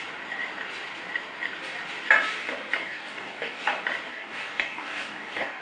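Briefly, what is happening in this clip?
Steel ladle scraping and clinking against a stainless steel kadai while stirring a thick rasam paste frying in oil, in irregular strokes.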